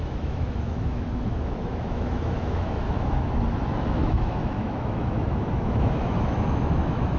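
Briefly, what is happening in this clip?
Street traffic on a multi-lane city road: cars passing with a steady rumble of road and tyre noise.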